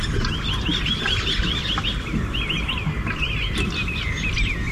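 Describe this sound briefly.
Birds chirping in quick runs of short high notes over a low steady rumble.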